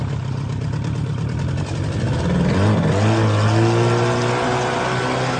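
A boat's engine running, revving up about two and a half seconds in and then holding a steady, higher-pitched drone.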